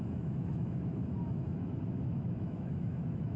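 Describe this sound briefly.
Steady in-flight cabin noise of a Boeing 737-800 heard from a window seat over the wing: an even, low rush of airflow and CFM56-7B engine noise.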